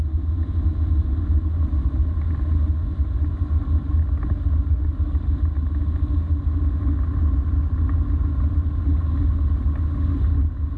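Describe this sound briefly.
Microlight trike's engine and propeller running as it rolls along the runway.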